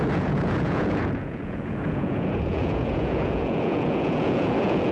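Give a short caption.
A rocket exploding in flight: a sudden blast.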